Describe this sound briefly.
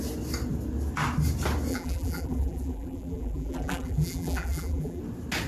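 Paratha dough being flattened, floured and rolled with a wooden rolling pin on a rolling board: soft rubbing, with a few light knocks, over a faint low hum.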